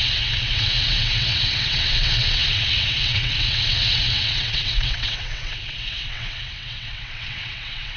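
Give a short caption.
Wind buffeting a GoPro HERO4's microphone while riding downhill on snow, heard as a low flickering rumble.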